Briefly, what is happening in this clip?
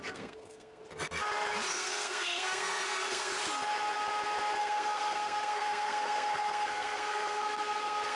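Woodworking.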